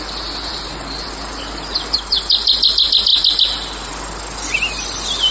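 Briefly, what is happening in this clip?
Cicadas giving a steady high-pitched drone.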